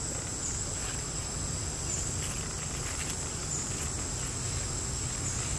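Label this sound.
insects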